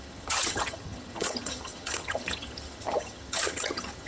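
A man gulping makgeolli straight from a plastic bottle held to his mouth: a string of short swallowing sounds close to the microphone, the first, about half a second in, the loudest.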